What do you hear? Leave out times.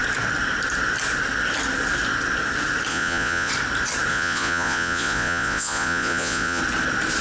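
Eating with the hands at a table: scattered light clicks and taps as paratha is torn and fingers handle plates and steel bowls.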